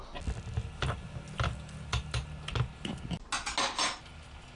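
Dishes and utensils clinking and knocking, a handful of sharp clinks over a low rumble, stopping about four seconds in.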